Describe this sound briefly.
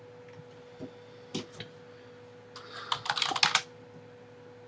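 Typing on a computer keyboard in quick runs of key clicks.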